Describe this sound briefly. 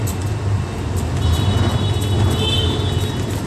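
Cloth rubbing on the glass top of a dining table.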